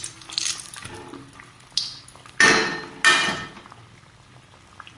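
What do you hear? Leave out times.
Besan-battered potato chops (aloo chop) deep-frying in hot oil in a metal kadai: the oil spits and crackles irregularly as a spatula moves them.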